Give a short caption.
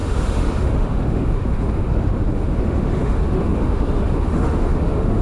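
Road vehicle noise with a heavy, steady low rumble.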